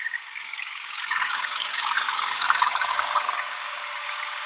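Truck-mounted carpet-cleaning extraction unit running, its vacuum hose giving a steady hiss over a faint hum, louder from about a second in until about three and a half seconds.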